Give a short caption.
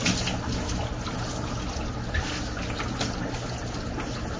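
Handheld shower head spraying water onto a wet Siberian husky in a dog-bath tub: a steady hiss of spray, with water splashing and dripping into the basin over a steady low hum.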